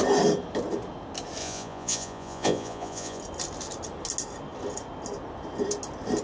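Light metallic clinks, knocks and a short scrape from a steel bar being handled in a horizontal bandsaw's vice and measured with a steel tape measure; the saw is not running. There is a louder knock a little under three seconds in.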